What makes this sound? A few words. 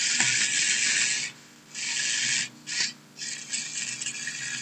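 toy motor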